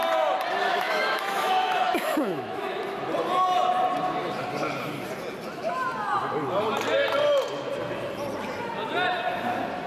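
Several people talking at once in a large sports hall, their voices overlapping, with a sharp thump about two seconds in.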